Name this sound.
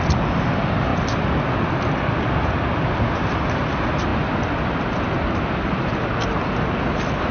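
waterfall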